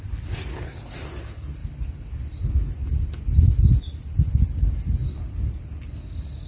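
Insects chirring steadily in a high, even drone in grassy countryside, with some low rumbling bumps near the middle.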